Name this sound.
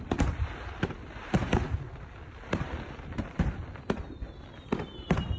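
fireworks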